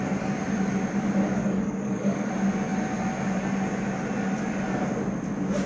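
Flatbed UV printer running, its print-head carriage sweeping back and forth over the slab: a steady mechanical hum with a faint high whine.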